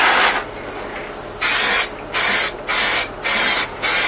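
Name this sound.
spray can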